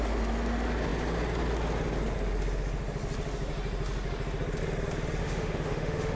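Motorcycle engine running at low revs, a steady pulsing rumble heard from the rider's seat.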